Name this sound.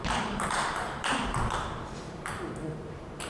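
table tennis ball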